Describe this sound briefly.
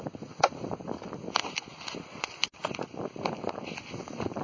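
Wind buffeting the microphone in uneven gusts, with a few sharp clicks scattered through it.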